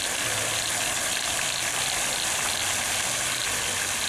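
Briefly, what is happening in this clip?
Water fountain on a dam.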